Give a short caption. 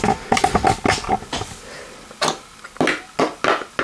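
Lego bricks and minifigures being handled and set down on a wooden desk: a run of small plastic clicks and knocks, which thins out into a quiet stretch.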